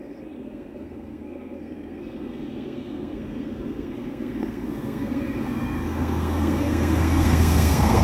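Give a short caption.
Passenger train approaching along the line.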